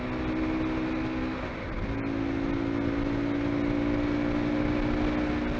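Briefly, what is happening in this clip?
Zongshen RX3's 250 cc single-cylinder engine running at a steady cruise of about 80 km/h, with wind rushing over the microphone.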